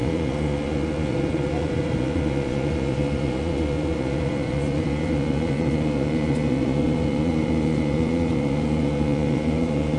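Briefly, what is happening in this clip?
Cabin noise inside a Boeing 737-800 climbing after take-off, heard from a window seat beside the wing.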